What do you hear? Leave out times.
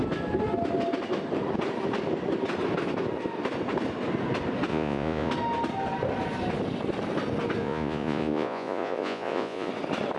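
Passenger train (the SE19) running along the track, heard from aboard at an open coach window: a steady rumble with the wheels clattering on the rails and brief high squeals now and then.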